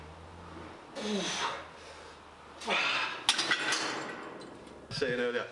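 Forceful, breathy exhalations from a man straining through cable lateral raise reps, one a groan falling in pitch. A few sharp metallic clicks and clanks from the cable machine's weight stack follow at about three to four seconds in. Talking starts near the end.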